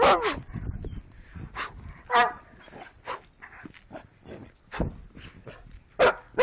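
A dog barking and yipping in short bursts: a quick cluster of barks at the start, a single bark about two and a half seconds in, and another cluster near the end.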